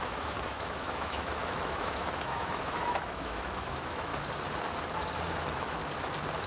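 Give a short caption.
Steady hiss of rain falling.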